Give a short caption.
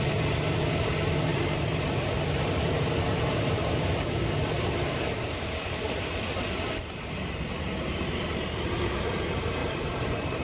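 Steady drone of idling engines and machinery.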